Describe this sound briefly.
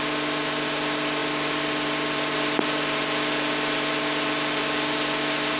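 Steady electrical mains hum with hiss.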